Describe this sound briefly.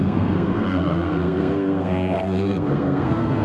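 Motocross dirt bike engines racing, revving up and down in pitch over and over as the bikes accelerate through corners and over a jump, with more than one bike heard at once.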